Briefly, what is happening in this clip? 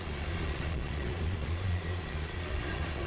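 Freight train rolling past at speed: a steady rumble of tank cars and covered hoppers on the rails, with a faint high steady whine from the wheels.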